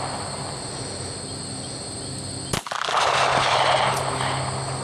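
A single shot from a Ruger LCP .380 ACP pocket pistol, a sharp crack about two and a half seconds in, followed by its echo dying away over a second or so.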